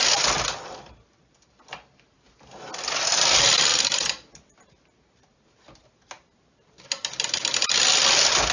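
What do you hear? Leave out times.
Brother 260 double-bed knitting machine.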